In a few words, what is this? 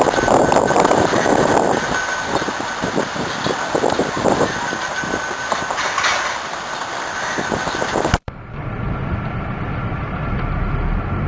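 wind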